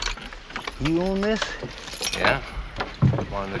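Horse-drawn wagon on a dirt track: harness fittings jingling and clinking and the wagon rattling as the team walks. A short rising voice call comes about a second in.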